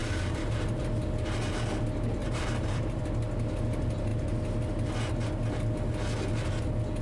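Diesel locomotive's engine running steadily under way, heard from inside the cab: a constant low hum with a steady whine above it. The rush of the wheels on the track swells and fades every second or two.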